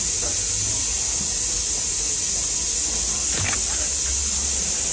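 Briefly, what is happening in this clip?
Steady background hiss with a low hum, broken by a few light metallic clicks of pliers and small steel parts being handled.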